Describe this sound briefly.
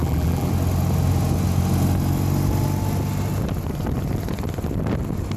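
A procession of classic-style motorcycles riding past at low speed, engines running continuously.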